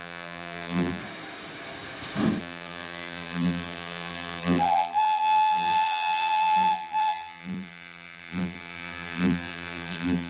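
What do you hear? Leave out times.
GWR Castle-class four-cylinder 4-6-0 steam locomotive Clun Castle starting away with its train: sharp exhaust beats over a steady hiss of steam, coming faster as it picks up speed.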